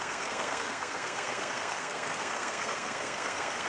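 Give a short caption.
Mountain stream rushing and splashing over boulders in a small cascade, a steady, unbroken rush of water.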